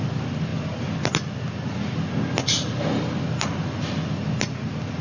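Computer mouse button clicking seven times: a quick double-click about a second in, three single clicks about a second apart, and another double-click near the end.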